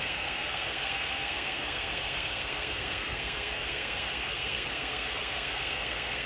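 Ship's engine-room machinery running: a loud, steady mechanical drone with a deep rumble and a hiss high up. It cuts to dead silence for about a second near the end, then resumes.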